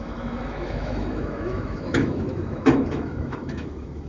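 Indistinct murmur of a crowd's voices over a low steady rumble, with two sharp knocks about two and three seconds in.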